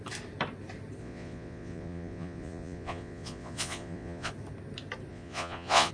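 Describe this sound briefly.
Paper packet of vital wheat gluten crinkling and rustling as it is tipped and poured into a glass bowl: scattered light crackles.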